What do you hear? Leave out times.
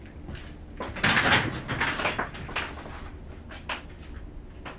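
A door being handled: a few dull knocks.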